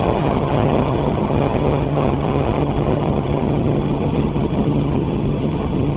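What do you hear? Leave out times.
Car at speed on a racetrack, heard from inside the cabin: a loud, steady rush of engine, tyre and wind noise.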